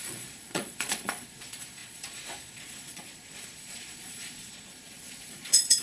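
A treatment belt being handled and buckled around a patient's chest: a few soft clicks about half a second in, then two sharp metallic clicks near the end from its metal buckle.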